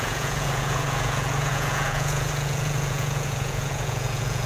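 Heavy cargo truck's diesel engine idling steadily: an even low hum that doesn't change.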